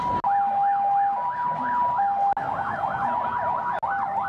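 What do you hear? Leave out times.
Two emergency-vehicle sirens sound together. One alternates between two tones (hi-lo).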